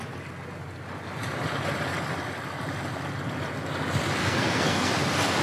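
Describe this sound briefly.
Sea swell washing and surging against a rock ledge, with wind buffeting the microphone.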